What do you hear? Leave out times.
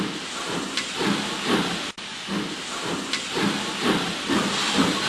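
Model steam locomotive chuffing with a steady hiss.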